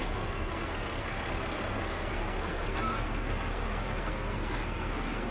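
Steady low rumble of an idling engine with a constant hiss over it.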